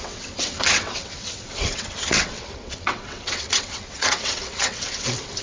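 Footsteps on wooden boards and dry fallen leaves: a string of short knocks and crunches, roughly one every half second to second.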